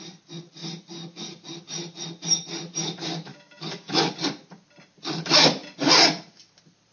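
Hacksaw cutting the angled second cut of a whistle notch into an aluminium arrow shaft. Quick, even strokes run for about four seconds, then a few longer, louder strokes follow, and the sawing stops about six and a half seconds in.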